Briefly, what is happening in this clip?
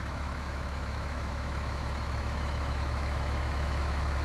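Caterpillar 3126 diesel engine of a Freightliner FL70 truck idling steadily: a low, even drone with a hiss over it.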